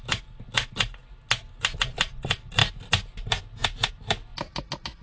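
Kitchen knife slicing a carrot into thin strips on a plastic cutting board: a run of quick, sharp knife strikes on the board, about five a second, coming faster near the end.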